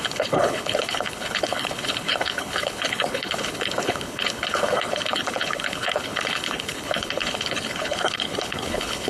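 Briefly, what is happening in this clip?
Underwater crackling: a dense, steady patter of small clicks and snaps over a rocky seabed, picked up by an action camera sealed in its waterproof housing below the surface.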